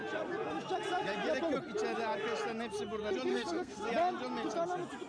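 A tightly packed crowd of reporters and onlookers, many voices talking over one another at once with no single voice standing out.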